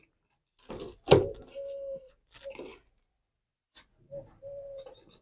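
Knocks and scrapes of a tool and hands working at broken cement and stones around a snake's burrow, with one loud thunk about a second in. A dove cooing in the background, and a quick run of high bird chirps near the end.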